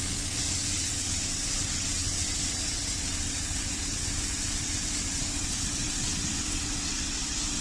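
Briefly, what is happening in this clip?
Basket-model thresher running steadily while dry crop is fed into it by hand: a constant machine hum with a hiss over it.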